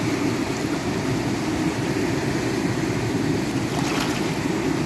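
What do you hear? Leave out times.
Steady rushing of a shallow stream.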